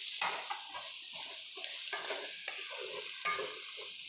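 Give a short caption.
Sliced onions and green chillies sizzling in hot coconut oil while a spatula stirs and scrapes them around the pan. Sharp clacks of the spatula on the pan come now and then.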